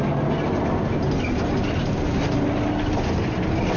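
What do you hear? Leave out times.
Inside a moving Ikarus EAG E94 bus: the Scania diesel engine running steadily under the noise of the road, with panels and fittings rattling.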